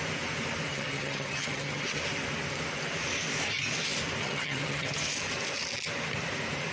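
A knife cutting through a peeled ripe mango: a few short, soft scrapes and squishes, strongest about three and a half to four and a half seconds in, over a steady background hiss.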